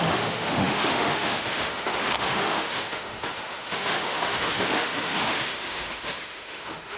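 Large inflatable vinyl ball rolling and shifting with a person inside: a dense crackling rustle of the vinyl skin rubbing and flexing, with many small knocks. It eases off toward the end.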